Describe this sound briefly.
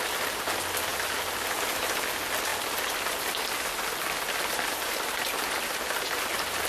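A steady, even hiss of water with scattered faint ticks.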